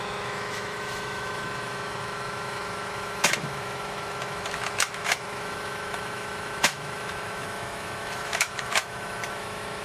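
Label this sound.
clicks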